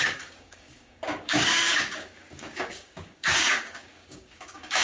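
Cordless power screwdriver running in four short bursts, driving in the screws of a copier's sheet-metal back panel.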